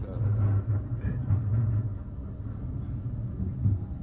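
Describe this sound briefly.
Inside a Blackpool tram (a Bombardier Flexity 2), a steady low rumble from the tram running on its rails as it heads into its stop.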